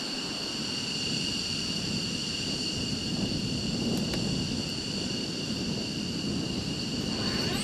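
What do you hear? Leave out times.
Jet engines running: a steady high turbine whine over a rumble.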